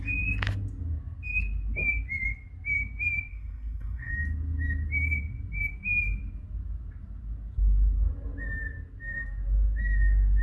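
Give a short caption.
Whistling.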